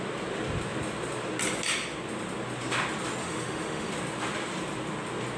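A few light clinks of a small metal pan against a glass bowl, the loudest pair about two seconds in, as hot oil is poured from it into rice flour. A steady hiss runs underneath.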